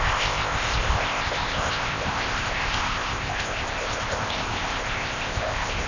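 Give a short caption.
Steady rush of flowing river water.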